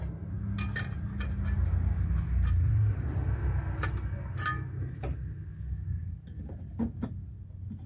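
Light, irregular clicks and taps of a steel repair bracket being handled and pressed against a rusted car body as it is test-fitted, over a low steady rumble.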